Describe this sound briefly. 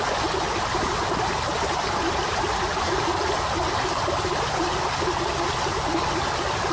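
A small, shallow forest stream trickling and burbling over stones and pebbles as a steady rush of running water.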